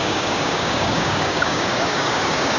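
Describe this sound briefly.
Ocean surf breaking and washing up the beach.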